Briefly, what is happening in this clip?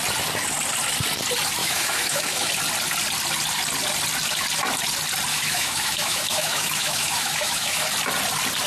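Water trickling steadily in a stone garden fountain.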